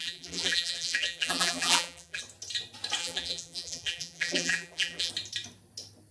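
Hot frying oil in a wok sizzling, with many irregular crackles.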